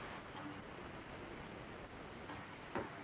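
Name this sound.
click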